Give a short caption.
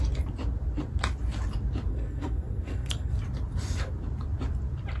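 Close-miked chewing of a mouthful of pork curry and rice, with many small wet mouth clicks and smacks scattered throughout over a steady low hum.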